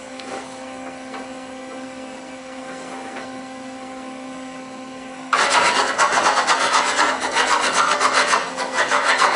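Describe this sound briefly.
Steel fabrication noises in quick succession: a scribe scratching on steel and metal parts scraping and knocking together as they are fitted.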